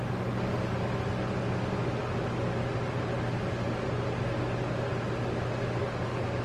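Steady low machine hum under an even hiss, like a ventilation fan or motor running constantly; a faint high tone comes in near the end.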